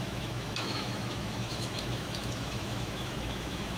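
Hot oil sizzling and crackling steadily as potato cutlets deep-fry in a pan, over a low steady hum, with a sharper click about a second in.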